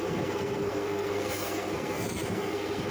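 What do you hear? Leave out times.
Water gushing from a tube well's discharge pipe into a concrete tank, splashing steadily, with a constant low hum underneath.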